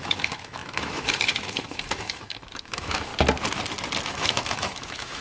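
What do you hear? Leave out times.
Dry Chex cereal pieces pouring from a plastic bag into a tall clear plastic canister: a rattling, clicking patter of many small pieces, with the bag crinkling.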